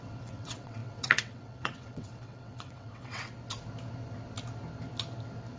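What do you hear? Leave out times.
Close-miked eating of snow crab legs.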